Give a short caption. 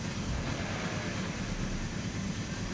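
Air-powered vacuum coolant exchanger running steadily with a constant rushing hiss, as it draws the old coolant out of the engine's cooling system under vacuum.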